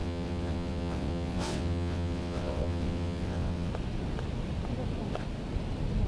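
BB gun shots at tin cans: one sharp crack about one and a half seconds in, then several fainter ticks and taps as the cans are knocked off their rail, over a steady hiss.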